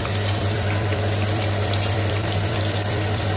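Thick onion-tomato gravy bubbling steadily in a pan on the stove, a soft continuous simmer with small pops, over a steady low hum.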